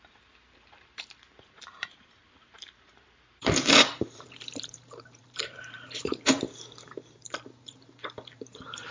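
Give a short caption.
Close-miked eating of instant noodles.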